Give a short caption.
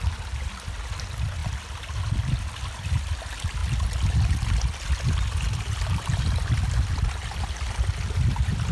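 Water trickling and splashing over the ragstone falls of a newly built, pump-fed pondless garden stream, a steady wash of sound.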